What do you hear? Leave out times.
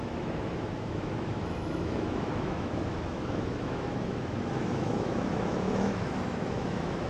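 Steady rushing street noise of road traffic.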